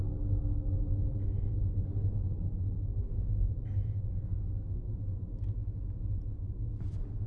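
A steady, deep rumble from the film's soundtrack, with faint held tones over it that fade out about one and a half seconds in, and a brief sharp click near the end.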